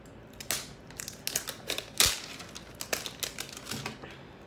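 Eyeshadow palette packaging being opened by hand: a run of crinkling, crackling rustles and small clicks, with one sharp snap about two seconds in.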